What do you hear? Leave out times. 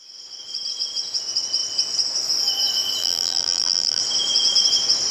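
Night insect chorus, crickets trilling.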